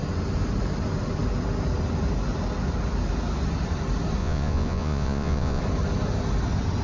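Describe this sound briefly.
Porsche 944's four-cylinder engine running at a steady cruise, with tyre and wind noise, heard from inside the cabin.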